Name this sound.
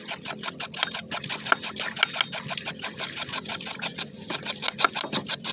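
knife scraping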